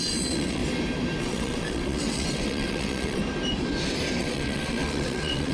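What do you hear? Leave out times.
A train rolling steadily past on the rails, its wheels clicking over the rail joints.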